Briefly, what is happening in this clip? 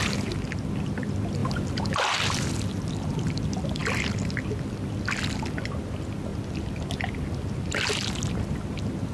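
Small waves washing in over rocks and pebbles at a shoreline: a low, steady wash broken by several short, sharp splashes.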